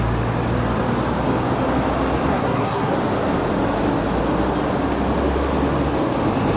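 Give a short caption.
Busy city street traffic: buses and cars running past.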